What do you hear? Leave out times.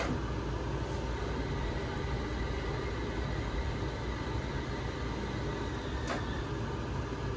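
Cabin sound of an electric light-rail tram running: a steady low rumble with thin electric whining tones, one of which glides down in pitch, and a few short clicks.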